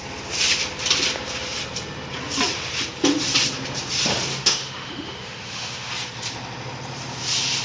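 Broom sweeping water across a wet concrete floor: irregular swishing strokes, with two sharp knocks near the middle, over a steady low hum.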